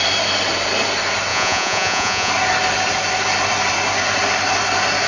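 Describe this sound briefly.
Carlton Kohi KH-800 electric burr coffee grinder running steadily, grinding coffee beans: a loud, even motor whine with grinding hiss.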